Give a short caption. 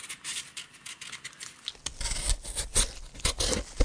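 Sweet potato being grated on a metal box grater.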